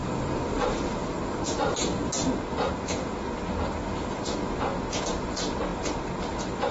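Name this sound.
camera controls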